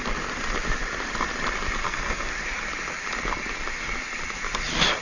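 Mountain bike rolling over a grassy dirt track: a continuous crackling rattle of tyres on grass and a shaking frame, with a sharp clack about five seconds in.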